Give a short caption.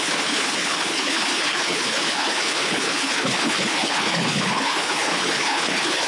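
Small waterfall and creek running over rocks: a steady rush of water.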